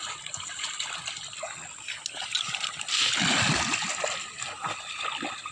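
Water splashing and sloshing as a person wades through a shallow, muddy pond, loudest for about a second some two and a half seconds in. Two sharp clicks come just before the louder splashing.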